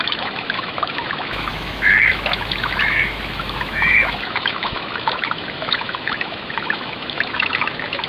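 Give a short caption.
Small waves lapping and splashing against the lake shore, a steady wash of water full of little irregular splashes.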